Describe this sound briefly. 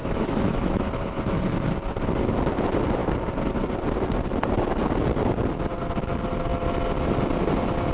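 Yamaha R6 sport motorcycle running at steady cruising speed, its engine note half-buried under strong wind rushing over the rider's microphone.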